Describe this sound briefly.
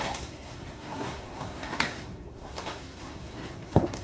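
Gift items and their packaging being handled.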